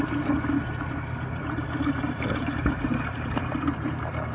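Apple juice pouring from a jug into a glass jar of liquid, splashing steadily as the jar fills.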